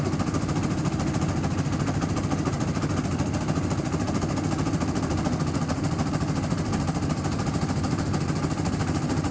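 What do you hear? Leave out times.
A motorised railcart's small engine running steadily with a fast, even chugging as the cart rolls along the rails.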